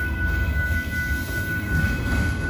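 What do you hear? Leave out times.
Freight train of autorack cars rolling past at a grade crossing, a steady rumble of wheels on rail. Several steady high-pitched tones ring above it the whole time.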